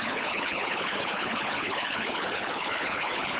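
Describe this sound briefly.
Fast-flowing stream rushing over rocks and small cascades: a steady, even rush of water.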